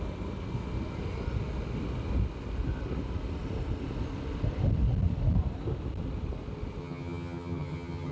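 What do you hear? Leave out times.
Riding noise on a Honda CBF150 motorcycle: a steady, gusting rumble of wind and road on the microphone, with the single-cylinder engine running underneath.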